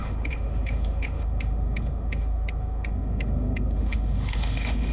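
Car driving, heard from inside the cabin: a steady low road and engine rumble, with a light regular ticking about three times a second. There is one sharper sound near the end.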